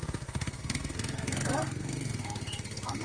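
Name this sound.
motorcycle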